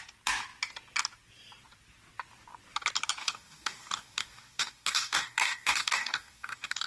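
Hard plastic clicking and clattering of a Paw Patrol Marshall toy fire truck being handled, with the Marshall figure lifted out of its seat. The clicks come in quick clusters, busiest near the middle.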